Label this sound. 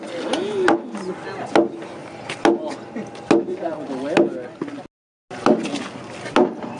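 wooden mallet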